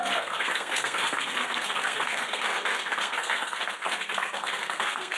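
Audience applauding: many hands clapping at once, steadily and fast.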